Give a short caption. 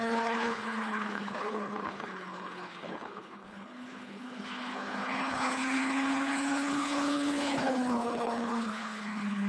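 Hill-climb race car engines at full throttle, revving high and running up through the gears, the pitch falling at each upshift. Several loud runs come and go with quieter gaps between them.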